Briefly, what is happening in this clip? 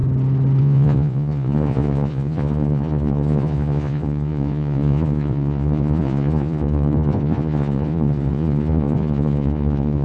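Off-road 4x4 vehicle's engine running under way on a dirt road, its note climbing slowly and dropping back several times. Wind and road noise hiss underneath.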